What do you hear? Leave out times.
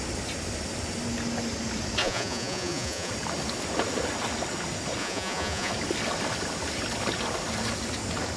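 Shallow river water splashing and sloshing as people wade and grope in it with their hands, with many small splashes over a steady rush of water.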